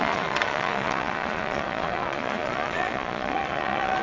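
Steady murmur of a large crowd in an ice hockey arena during play, with indistinct voices from nearby fans and a few faint clicks.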